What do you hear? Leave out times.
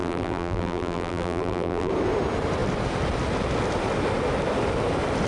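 Air rushing over the microphone of a paraglider going into a spiral dive.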